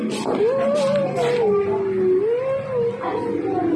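Young cat meowing in one long, drawn-out, wavering cry whose pitch rises and falls, lasting about two and a half seconds.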